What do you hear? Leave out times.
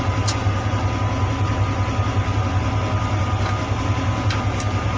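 A steady low hum with a few faint steady tones above it and several light clicks scattered through it.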